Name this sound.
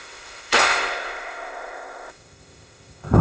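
rifle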